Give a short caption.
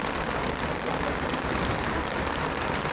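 Steady rain falling, an even hiss of many small drops pattering on surfaces.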